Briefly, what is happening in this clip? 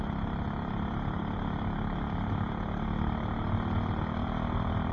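Racing kart engine at full race pace, heard from on board.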